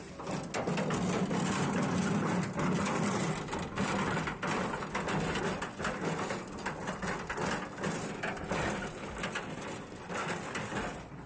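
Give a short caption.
Empty two-wheeled sheet-metal garden cart rattling and clattering as it is pushed over lumpy ploughed ground.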